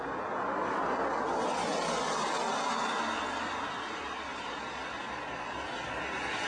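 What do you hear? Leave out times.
Cars passing on a wet road, each pass a rising and fading swell of tyre hiss from the wet asphalt with a low engine hum underneath.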